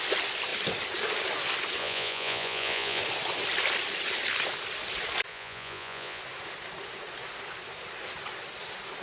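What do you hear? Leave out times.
Wind buffeting the microphone over the rush and slap of choppy water around a sailboat under way.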